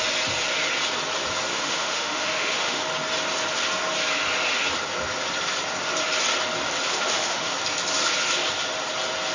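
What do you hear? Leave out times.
Canister vacuum cleaner running with a steady motor whine, its floor tool pushed back and forth over a thick shag rug, the suction hiss swelling and easing with each stroke.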